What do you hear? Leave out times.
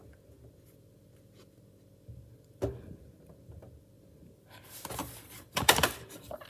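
A hand squeezing and rubbing a clear glove stuffed with water beads (Orbeez) on a metal surface, giving scattered soft squelches, rubs and small clicks.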